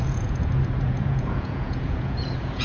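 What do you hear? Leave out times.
Birds calling over a steady low hum.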